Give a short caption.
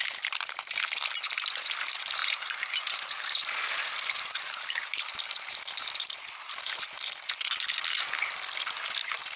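Tin cans and plastic food packaging being rinsed in a sink: water splashing from the tap, with frequent clinks and rattles as the cans and containers are handled.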